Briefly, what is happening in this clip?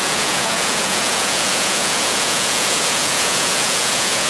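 Artificial waterfall cascading down rockwork: a steady, even rush of falling water.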